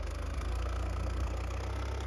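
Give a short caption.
Farmtrac 6055 diesel tractor engine working hard as it pulls a heavily loaded soil trolley.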